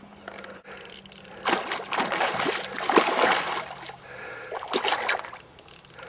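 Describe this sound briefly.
A hooked trout thrashing at the water's surface.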